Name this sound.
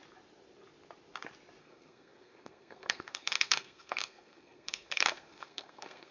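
plastic packaging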